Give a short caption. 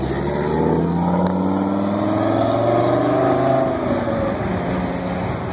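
Dodge Viper V10 engines accelerating past one after another, each revving up with rising pitch as it shifts through the gears.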